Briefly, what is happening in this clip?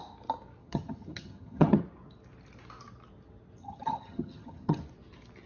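Decaf coffee poured and dripping from a measuring dispenser bottle over ice in a plastic tumbler, with several sharp clicks and knocks of bottle and ice against the cup.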